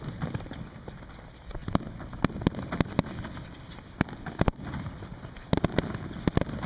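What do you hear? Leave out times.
Fireworks going off.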